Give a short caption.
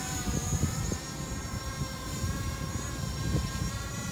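DJI Mavic Pro quadcopter's propellers whining in flight, a steady hum of several tones whose pitch wavers a couple of times as the motors correct.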